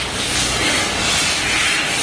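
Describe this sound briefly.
A narrow-gauge steam locomotive hissing loudly with steam jetting from its cylinders as it moves slowly, the hiss pulsing in quick beats.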